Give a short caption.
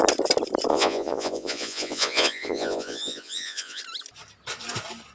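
Hands scraping and patting wet cement mortar into place around a plastic bottle used as a sink drain, a dense gritty crackle.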